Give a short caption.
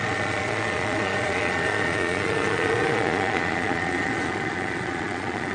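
Heavy machinery engine running steadily.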